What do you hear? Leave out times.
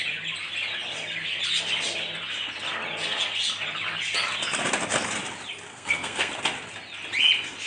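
African grey parrot flapping its wings for much of the time.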